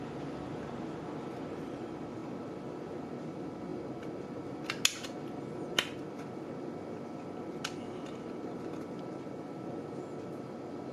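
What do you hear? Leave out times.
Steady fan-like hum of room noise.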